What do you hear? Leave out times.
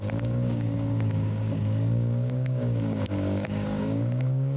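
A vehicle engine running as it drives through floodwater.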